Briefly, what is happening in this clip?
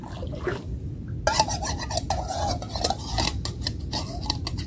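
A camping mug being scrubbed clean by hand, with rubbing, scraping and light clinking in two spells.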